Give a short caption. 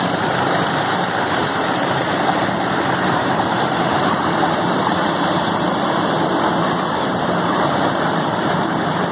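Several outboard motors on small bass boats running steadily as the boats motor out through a lock chamber, with their wash on the water.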